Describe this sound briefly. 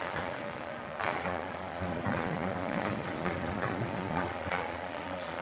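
Komatsu PC200 hydraulic excavator digging: its diesel engine runs steadily under a string of irregular metallic clanks as the bucket scoops soil and the boom lifts.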